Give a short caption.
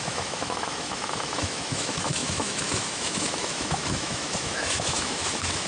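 Footsteps crunching and shuffling through dry leaf litter on a forest floor.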